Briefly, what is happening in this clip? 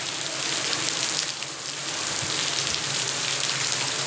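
Rain falling steadily onto a wet concrete yard: a continuous hiss dotted with many small drip and splash clicks.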